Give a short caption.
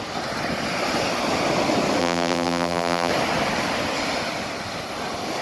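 Ocean surf breaking and washing up a sandy beach.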